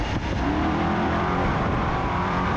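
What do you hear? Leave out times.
Race car engine running hard, its pitch rising and falling again and again as it accelerates and eases off, over a constant rushing noise.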